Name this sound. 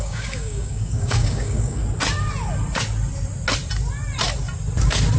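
knocks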